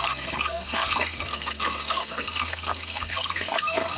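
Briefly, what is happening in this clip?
Electric hand mixer running, its wire beaters creaming margarine and sugar and clattering against a stainless steel bowl.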